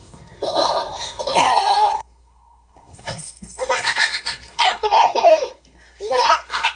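Babies laughing in repeated short bursts of giggles. The sound breaks off suddenly about two seconds in, and a second baby's laughter starts a second later.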